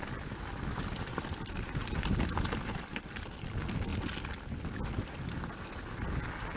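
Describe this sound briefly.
Wind buffeting the camera microphone while a mountain bike rolls fast over a loose stony track, tyres crunching on gravel with small clicks and rattles, over a steady faint high whine.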